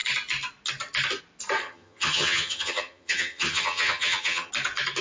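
Typing on a computer keyboard: runs of quick keystrokes broken by short pauses, as a password is entered and then re-entered.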